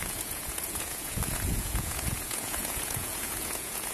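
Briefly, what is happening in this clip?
The River Wye in full spate: fast, swirling floodwater rushing past a bridge pier, a steady hiss of moving water.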